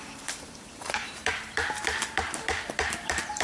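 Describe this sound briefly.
Machete blade striking down into a hand-held wooden stake, splitting and chopping the wood.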